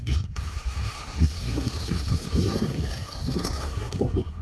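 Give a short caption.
Motor of a Ryobi One+ cordless patio cleaner whirring steadily with a thin whine.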